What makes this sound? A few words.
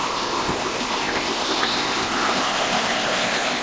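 stream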